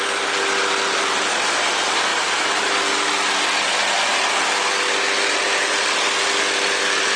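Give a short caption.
Hayter Harrier 48 lawn mower's petrol engine running at a steady speed.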